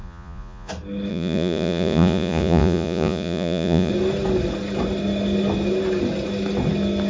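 Siemens Siwamat XS 1060 front-loading washing machine starting to tumble about a second in: a click, then the drum motor runs with a steady hum and a whine that rises and falls in a slow repeating cycle, with small knocks as the wet laundry turns.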